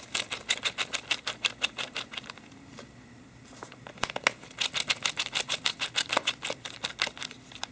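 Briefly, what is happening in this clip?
Handling noise from an opened JBL Go's plastic case and internals: long runs of rapid clicking and scratching as the parts are worked by hand.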